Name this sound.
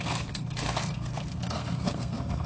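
chip bag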